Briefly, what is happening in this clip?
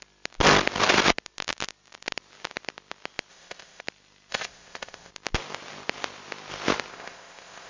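Crackling radio static on the FPV audio downlink: scattered clicks and several loud bursts of hiss that cut in and out.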